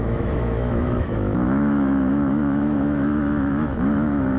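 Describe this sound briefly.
Dirt bike engine being ridden hard, its pitch climbing and dropping again and again with throttle and gear changes.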